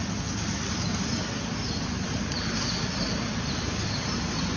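Steady outdoor background noise: an even hiss over a low rumble, with no distinct animal calls standing out.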